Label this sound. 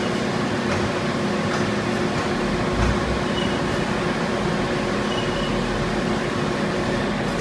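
machinery hum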